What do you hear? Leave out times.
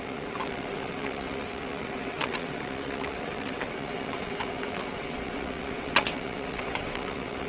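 Slow hunt-and-peck typing on a backlit computer keyboard.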